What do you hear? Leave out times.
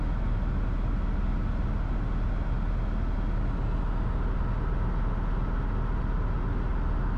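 Tour helicopter in flight, heard from inside the cabin: a loud, steady rotor and engine noise with a deep, constant rumble.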